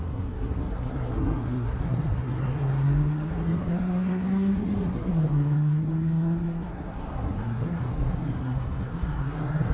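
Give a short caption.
Car engine and tyre road noise while driving; the engine note rises as the car speeds up.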